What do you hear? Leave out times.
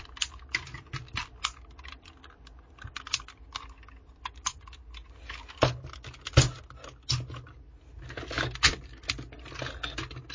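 Plastic Tobot transforming car-robot toy being transformed by hand: irregular clicks, snaps and rattles of plastic parts folding and locking into place.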